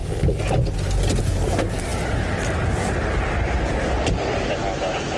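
Car driving, with a steady low rumble of road and engine noise heard inside the cabin and faint indistinct voices under it.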